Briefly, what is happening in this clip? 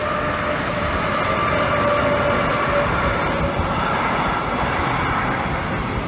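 Long container freight train rolling past, its wagons' wheels running steadily over the rails.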